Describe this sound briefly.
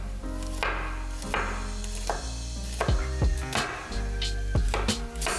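A chef's knife slicing garlic cloves on a wooden cutting board, each stroke a sharp tap of the blade on the board.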